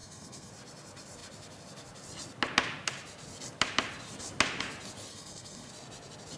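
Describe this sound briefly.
Writing on a board during a lecture: faint strokes with a few sharp taps spread through.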